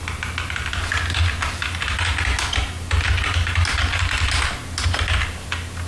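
Computer keyboard being typed on in quick runs of keystrokes, thicker from about a second in, over a steady low hum.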